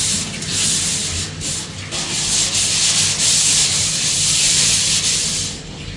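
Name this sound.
hiss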